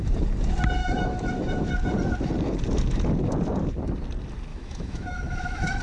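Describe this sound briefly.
Downhill mountain bike ridden fast over a dirt trail, heard from a camera on the rider: wind buffeting the microphone, knobby tyres on dirt and gravel, and the bike rattling over bumps.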